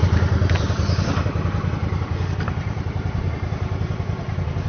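An engine idling steadily with a low, even pulse, with a few faint clicks over it.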